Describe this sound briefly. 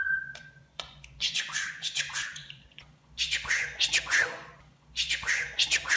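Budgerigar chattering.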